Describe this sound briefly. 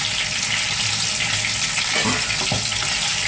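Hot oil sizzling steadily in a frying pan around stuffed bell pepper halves, with metal tongs clicking against the pan as pieces are turned and lifted out.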